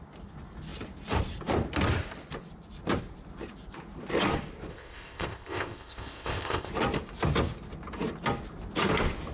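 Irregular knocks and clunks as a front-mount intercooler and its charge hoses are pushed and worked into place under a car's front bumper. The sharpest knocks come about one and a half seconds in and near the end.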